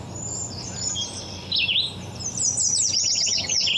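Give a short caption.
Songbirds singing.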